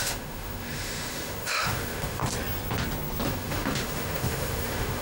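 Soft footsteps on a wooden floor, about two steps a second, starting about one and a half seconds in; the first step is the loudest.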